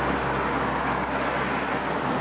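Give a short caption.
Steady city road-traffic noise.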